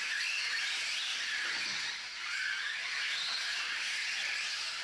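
Several 4WD radio-controlled short course trucks racing, their electric motors and drivetrains giving a high whine that rises and falls in pitch as they speed up and slow for the turns.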